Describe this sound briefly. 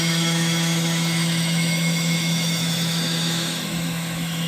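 CNC milling spindle turning a 10 mm two-flute endmill at 10,000 rpm on a finishing pass.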